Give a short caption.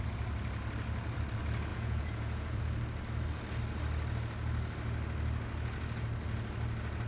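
Vintage farm tractor engines running steadily.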